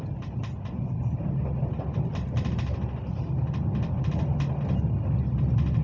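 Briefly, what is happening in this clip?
Cabin noise of a Hyundai Rotem HRCS2 electric train travelling at speed: a steady low rumble from the running gear on the track, with a faint steady high tone and scattered light clicks and rattles.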